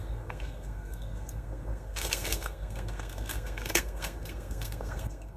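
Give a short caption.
Eating crispy KFC fried chicken: faint crunching and chewing, with the crispy coating crackling as pieces are torn apart by hand.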